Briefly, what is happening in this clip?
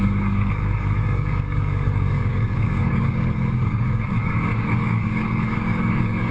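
Road vehicle's engine droning steadily while driving, its pitch shifting a few times as it changes speed or gear.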